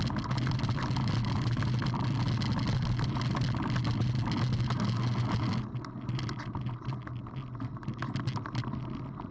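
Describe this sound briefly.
Ride noise from a camera on a moving mountain bike: wind rumble on the microphone and the rattle and crunch of knobby tyres over a rough dirt track, a steady drone peppered with small knocks.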